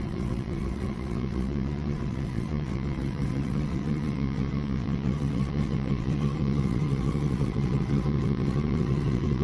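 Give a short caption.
2005 Yamaha R6 inline-four motorcycle engine cold-started.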